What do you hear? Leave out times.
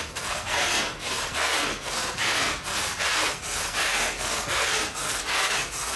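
A stiff-bristled push brush scrubbing a soapy, wet rug.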